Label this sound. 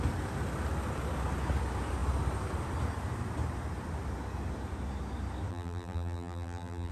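diesel train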